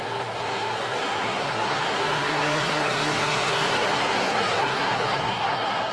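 Diesel train passing close by: a low, steady engine hum over a wash of running noise that swells to a peak and then begins to fade as it goes by.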